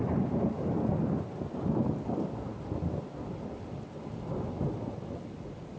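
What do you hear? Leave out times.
Rain falling steadily.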